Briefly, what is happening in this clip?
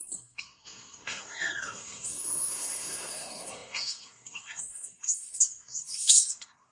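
Infant long-tailed macaque screaming in distress as an adult grabs it and carries it off: a run of short, high, arching squeals that swell into long, shrill screams, turning harsher and raspier later on.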